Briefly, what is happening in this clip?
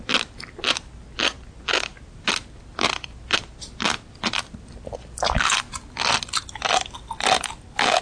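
Close-miked chewing of a mouthful of flying fish roe (tobiko).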